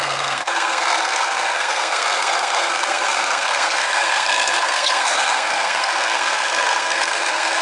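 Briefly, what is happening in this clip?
Handheld gas torch flame hissing steadily as it heats a titanium exhaust head pipe to colour the metal.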